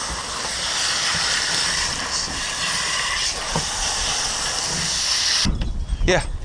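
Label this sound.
hose spray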